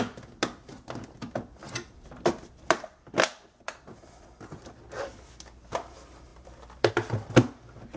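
Plastic bottom case of an HP 17.3-inch laptop being pressed back on, its clips snapping into place, then the laptop being flipped over and set down on the desk. The result is a string of sharp clicks and knocks.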